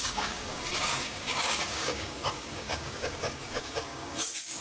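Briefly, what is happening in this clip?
Pen nib scratching across paper in many short strokes: handwriting in a journal.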